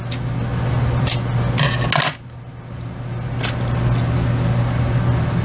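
A few light clicks and taps of small craft tools being handled on a tabletop, the loudest pair a little under two and a half seconds in, over a steady low hum.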